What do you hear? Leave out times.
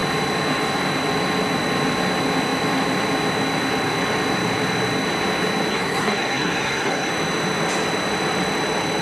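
Milltronics Partner 1 CNC vertical milling machine running under power: a steady whirring noise with steady high whines.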